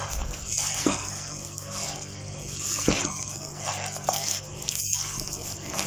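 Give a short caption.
Silicone spatula stirring a thick, crumbly batter of egg, oil, shredded coconut, walnuts and breadcrumbs in a glass bowl: faint, irregular scraping strokes.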